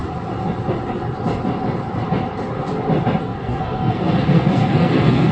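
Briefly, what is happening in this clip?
A Chiba New Town Railway 9100-series WN-drive motor car running, heard from inside, with a steady whine over the running rumble and faint rail-joint clicks.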